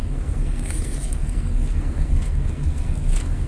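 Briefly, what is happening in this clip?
Steady low rumble of a car driving, heard from inside the cabin: engine and road noise.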